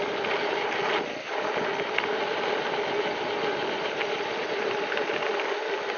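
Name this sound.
bicycle tyres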